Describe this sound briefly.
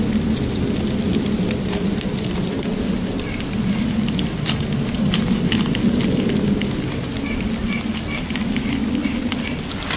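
Kindling fire crackling with scattered small pops in a cinder-block forge as the wood catches, over a low, uneven rumble.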